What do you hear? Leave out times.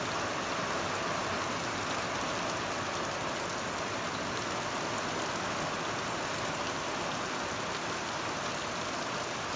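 Heavy rain falling steadily on dense trees and foliage, an even unbroken hiss with no let-up.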